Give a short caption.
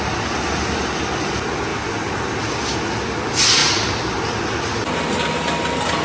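Battery-factory machinery running with a steady, loud noise.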